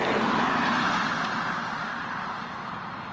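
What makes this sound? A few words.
car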